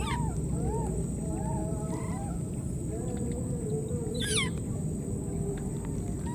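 Animal calls: a string of short calls that rise and fall in pitch, and two quick high squeals that sweep steeply down, about half a second and four seconds in. A steady low rumble of background noise runs under them.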